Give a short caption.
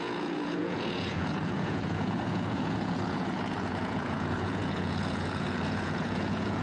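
Funny car drag-racing engines running loud at the starting line.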